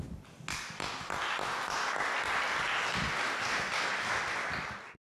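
Audience applause: a few separate claps about a second in, building into steady clapping that cuts off suddenly near the end.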